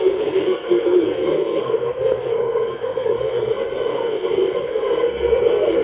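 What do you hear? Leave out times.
Shortwave broadcast on 11,815 kHz playing through a QODOSEN DX-286 pocket receiver's speaker: muffled, narrow-band audio with a wavering programme and a hiss of static behind it.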